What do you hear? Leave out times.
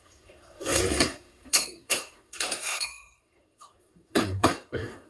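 Metal chopsticks and a spoon clinking against a steel plate and bowls while eating.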